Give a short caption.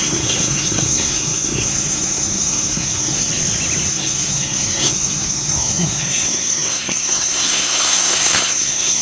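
Insects chirring in a steady, high, unbroken drone.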